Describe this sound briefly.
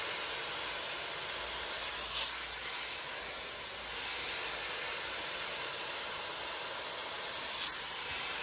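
Dyson Airwrap with the firm smoothing brush attachment blowing air through hair: a steady, airy hiss that swells briefly now and then as the brush moves.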